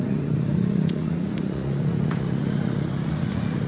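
A motor engine running steadily at idle, with a few faint clicks.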